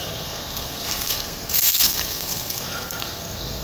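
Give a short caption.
Plant stems and leaves snapped and torn by hand.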